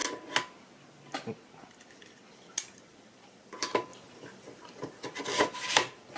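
Metal clicks, knocks and scraping as a scope mount is fitted and seated onto the side of an AK-pattern rifle's receiver. Single knocks come every second or so, then a denser run of scraping and clicks near the end, some with a brief metallic ring.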